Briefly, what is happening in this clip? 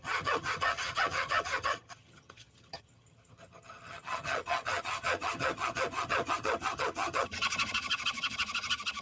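Hand frame saw cutting through a clamped wooden block, a rasping saw sound in quick, even back-and-forth strokes. The sawing comes in several passages broken by short pauses.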